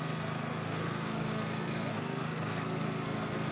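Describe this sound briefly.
Multi-purpose chopper-shredder machine running steadily, a constant drone that holds one pitch throughout.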